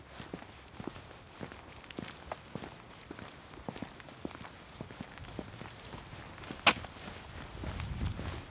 Skoczów, Poland - meet my walk 02
special recording by Wojciech Kucharczyk for the project with Carsten Stabenow for Art Meetings Festival, Kiev, 2015.
part 02/04.
zoom H2.